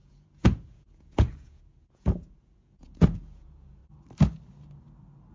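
Phone camera being handled, with five sharp knocks or bumps against the microphone at uneven intervals of about a second, and a low hum between them.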